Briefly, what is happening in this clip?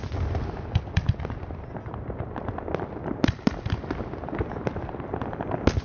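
Aerial firework shells bursting in quick succession: many sharp bangs, some much louder than others, over a continuous crackle and low rumble.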